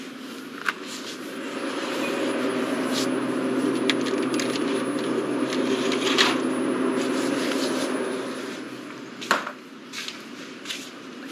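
A glass-door drink cooler opened with a click, its fans humming louder while the door stands open and a can is taken from the shelf with a few light clinks. The door shuts with a knock about three-quarters of the way through, and the hum drops back.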